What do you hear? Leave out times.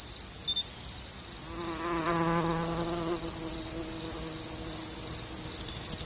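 Steady high trill of crickets in a meadow.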